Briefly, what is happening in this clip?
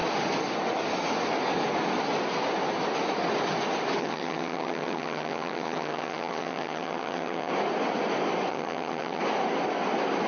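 Vintage R1–R9 'Arnine' New York City subway car running between stations, heard from inside: a steady loud rumble and rattle of the car, with occasional faint clicks of the wheels over rail joints.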